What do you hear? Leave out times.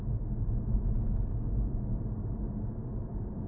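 Car driving on an asphalt road: a steady low rumble of engine and tyres, with a few short knocks.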